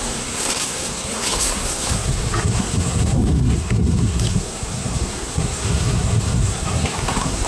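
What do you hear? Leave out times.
Honey bees buzzing around an open hive. Irregular bumps, scrapes and a run of sharp clicks come from a plastic feed pail being gripped and lifted off the hive cover.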